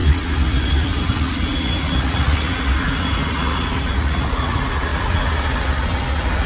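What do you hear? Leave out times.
An engine running steadily at idle, a constant low rumble.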